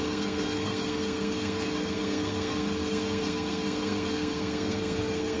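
Santoker R6 drum coffee roaster running: a steady mechanical hum and hiss with beans tumbling in the drum, and faint crackling as second crack is just beginning.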